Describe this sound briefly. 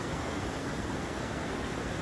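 A waterfall's falling water rushing steadily, an even, unbroken noise.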